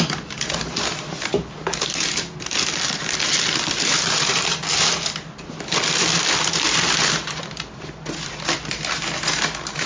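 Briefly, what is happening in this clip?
Tissue paper rustling and crinkling in a shoebox as it is folded back and the sneakers are handled, with light taps and scrapes on the cardboard box.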